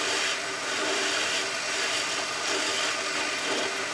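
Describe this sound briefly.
A wood lathe runs while the sharpened, beveled end of a steel vacuum cleaner extension wand shaves a spinning wooden bead into a sphere: a steady, dense scraping hiss.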